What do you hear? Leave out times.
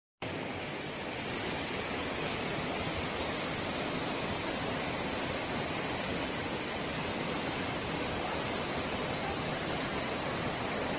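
Small river waterfall rushing over rocks into a pool: a steady, even rush of water.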